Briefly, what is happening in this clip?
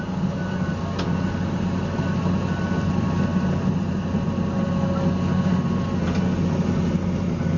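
Long-reach Komatsu hydraulic excavator running steadily while it tracks through floodwater.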